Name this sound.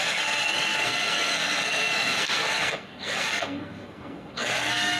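cordless drill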